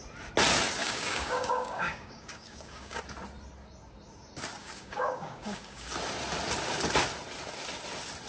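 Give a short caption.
Machete chopping into a felled banana plant's stalk.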